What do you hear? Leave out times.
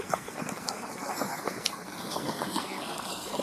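Muddy water splashing and trickling, a steady run of small watery clicks and patters.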